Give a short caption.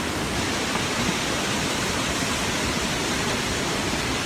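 Steady rushing of the Moness Burn's waterfall and river water in the gorge.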